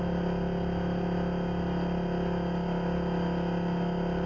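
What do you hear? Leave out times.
Blade 400 electric RC helicopter's motor and rotor, heard from a camera slung under its landing gear: a loud, steady hum and whine.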